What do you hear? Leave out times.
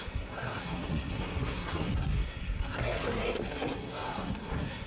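Mountain bike rolling fast over sandstone slickrock: tyre noise and rattling from the bike, with wind buffeting the camera's microphone. Scattered knocks from the wheels striking rock ledges.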